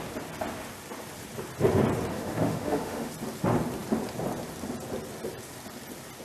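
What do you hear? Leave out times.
Thunderstorm.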